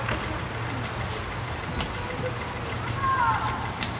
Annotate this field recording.
Biesentaler Straße 6, Berlin - Quiet Sunday afternoon. [I used the Hi-MD-recorder Sony MZ-NH900 with external microphone Beyerdynamic MCE 82], Biesentaler Straße 6, Berlin - Ein ruhiger Sonntnachmittag. [Aufgenommen mit Hi-MD-recorder Sony MZ-NH900 und externem Mikrophon Beyerdynamic MCE 82]